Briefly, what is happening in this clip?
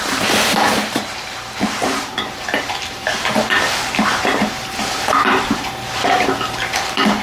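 Dog eating treats out of a stainless steel bowl: irregular clinks and knocks of metal as its muzzle and the treats hit the bowl.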